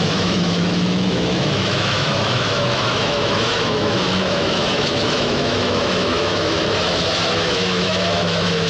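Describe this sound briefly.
Several motorcycle engines at racing speed, their pitches swooping up and down as the riders rev and shift, overlapping one another throughout, over a steady hiss.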